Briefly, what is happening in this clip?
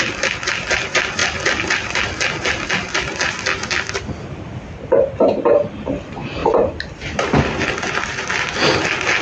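Boar-bristle shaving brush whipping Vreto shaving soap into lather in a small bowl.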